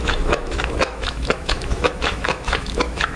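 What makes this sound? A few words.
chewing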